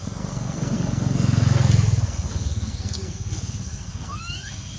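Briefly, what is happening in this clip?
Outdoor roadside ambience: a steady high hum and low rumble with scattered short chirps and a few sharp clicks.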